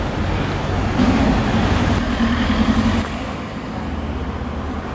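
Street traffic noise with a car driving past, loudest from about one to three seconds in, then a quieter steady traffic hum.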